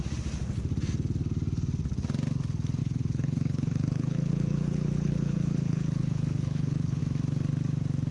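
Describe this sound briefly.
A 2016 Honda Rubicon ATV's engine running steadily at low speed as it crawls through shallow muddy water.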